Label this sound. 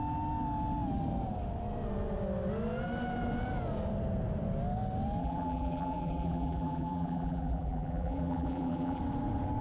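drone motor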